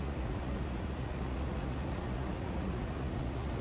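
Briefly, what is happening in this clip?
Multiple C-class diesel-electric locomotives working a coal train, heard close up from the side of a locomotive: a steady, loud rumble of engines and wheels on rail. Thin, high wheel squeal rings over it as the train rounds curves.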